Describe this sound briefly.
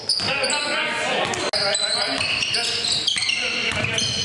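A basketball bouncing on a gym's hardwood floor during play, with several sharp knocks, under indistinct players' voices.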